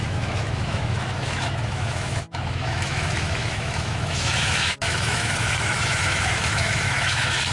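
Whole chicken roasting on banana leaves in a wok over a fire: a steady sizzling hiss over a constant low rumble, the hiss swelling about halfway through and again near the end.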